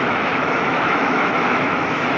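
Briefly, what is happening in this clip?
Large ballpark crowd applauding and cheering in a steady, sustained ovation. It is heard through a 1940s radio broadcast recording.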